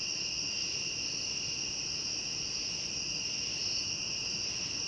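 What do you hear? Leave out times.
Chorus of crickets and other night-singing insects calling continuously, steady at two distinct pitches, one high and one somewhat lower.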